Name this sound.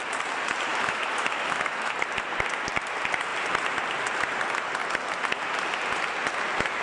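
applause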